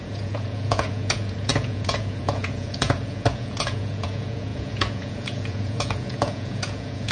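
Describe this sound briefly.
Pork skin for chicharon deep-frying in oil in a pan, sizzling with many sharp, irregular pops and crackles as a metal utensil stirs the pieces. A steady low hum runs underneath.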